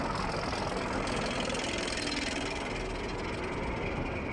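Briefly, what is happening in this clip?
Onboard noise of an Intamin inverted roller coaster train cresting its lift hill and starting down the first drop: a loud, steady rumble of the train on the steel track.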